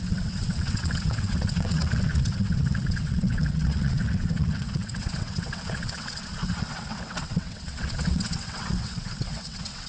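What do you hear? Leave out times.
Ride noise from an action camera on a Canyon Strive enduro mountain bike descending a rough dirt singletrack: a constant low wind-and-vibration rumble with dense rattling clicks and knocks from the bike over stones and ruts.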